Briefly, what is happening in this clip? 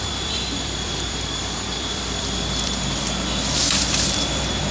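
Footsteps and rustling through dry bamboo leaf litter, over the low rumble of a handheld phone being moved about.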